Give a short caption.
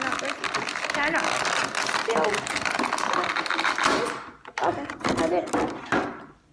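Stiff clear plastic blister packaging crinkling and crackling as it is bent, twisted and pulled apart by hand to free a toy figure.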